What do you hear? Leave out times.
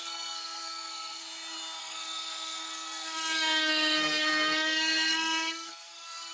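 Small corded power tool cutting into the countertop edge, its motor running with a steady high whine.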